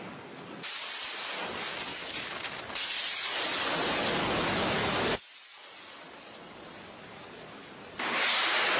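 Harpoon Block 1C anti-ship missile's solid-fuel rocket booster roaring at launch from the ship's deck launcher, a loud dense rushing noise. It jumps in level abruptly a few times, drops sharply about five seconds in, and comes back loud near the end.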